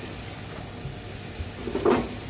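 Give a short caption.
Shrimp and chopped onion sizzling in a non-stick frying pan, stirred and scraped with a spatula, with scattered knocks of the spatula on the pan.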